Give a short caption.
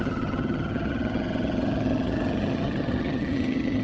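BMW F650GS Dakar's single-cylinder engine running as the motorcycle is ridden off-road.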